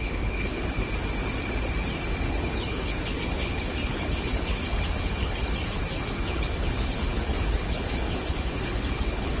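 Insects droning on two steady high pitches, with a fast ticking call starting about two seconds in and fading out near the end, over a steady low rumble.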